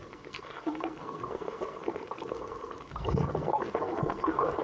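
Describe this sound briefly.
Muffled underwater sound picked up by a camera in a waterproof housing: irregular rushing and gurgling water over a steady low hum, with a few louder low thumps.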